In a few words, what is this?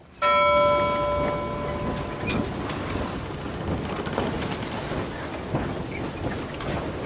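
sound effect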